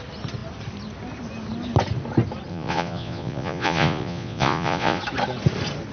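A few scattered sharp knocks, the loudest about one and a half seconds in, over faint background voices.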